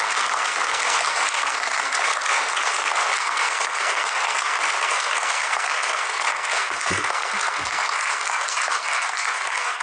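Audience applauding steadily, dense clapping from many hands that begins just before and thins out right after. Two short low thumps sound about six and a half and seven and a half seconds in.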